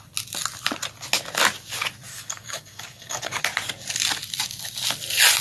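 Sealed package of mechanical pencils being pried and torn open by hand, crackling and crinkling in irregular bursts. The seal around the edge is really strong and the pack is hard to get open.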